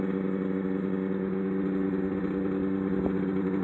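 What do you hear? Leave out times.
Rotax 503 DCDI two-cylinder two-stroke engine of a Mosquito ultralight helicopter running steadily.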